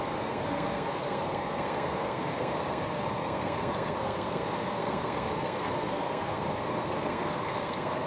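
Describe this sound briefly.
River rapids: whitewater rushing steadily over and around boulders.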